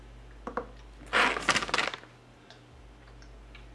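A light click, then a little over a second in a short burst of plastic packaging crinkling as the cookie pouch is handled and turned.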